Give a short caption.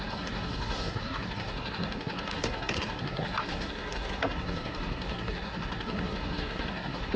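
Steady low rumble of a light breeze on the microphone, with a few light clicks and taps as the longline is pulled in hand over hand over the side of the dinghy.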